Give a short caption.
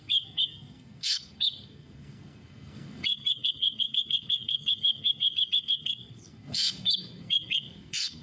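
Ashy drongo singing.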